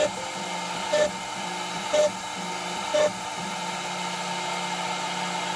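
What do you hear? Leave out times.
Rovo CNC router's spindle running steadily while its bit cuts a textured pattern into a pine board.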